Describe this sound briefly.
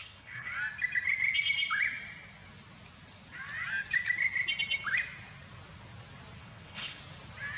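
A songbird singing the same phrase over and over.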